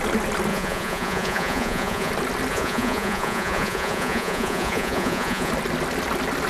Brussels, Kinsendael natural reserve, along the Groelstbeek river
Groelstbeek river near the big stone.
SD-702, Me-64, random position.